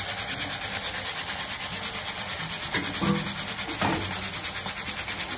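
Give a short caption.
Boiled potatoes frying in oil in a steel kadai on a gas stove: a steady sizzling hiss.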